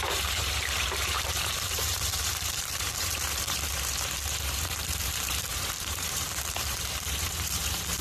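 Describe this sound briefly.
Meat frying in hot oil in a pan on a portable gas camp stove.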